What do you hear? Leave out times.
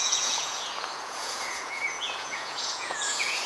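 Several songbirds singing at once, a continuous mix of overlapping chirps, trills and whistled phrases, over a steady background hiss.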